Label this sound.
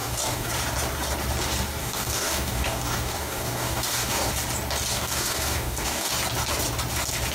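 paper packaging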